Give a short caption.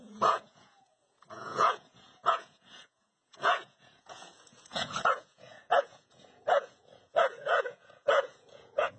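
Dog barking repeatedly at its own reflection: about a dozen sharp barks at uneven intervals, some in quick pairs.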